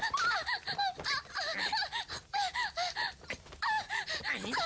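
A woman's short, high-pitched gasping cries and whimpers, repeated rapidly, in distress as she struggles against a man.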